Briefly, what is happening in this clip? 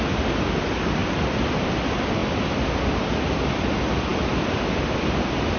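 Steady rushing of river water flowing over a weir, a constant even roar with no breaks.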